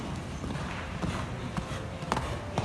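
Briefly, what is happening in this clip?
A horse's hooves cantering on sand arena footing: a steady rhythm of dull thuds with a few sharper knocks.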